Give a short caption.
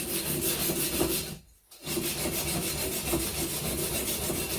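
Mora semi-flex boning knife blade rubbed flat against a sharpening stone: a steady scrubbing in four long spells with short pauses between them. The sides of the blade are being ground down to thin it.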